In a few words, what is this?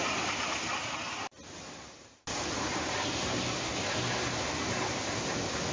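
pressure washer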